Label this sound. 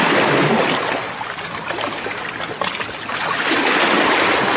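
ocean waves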